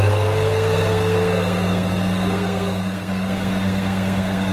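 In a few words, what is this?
vacuum cleaner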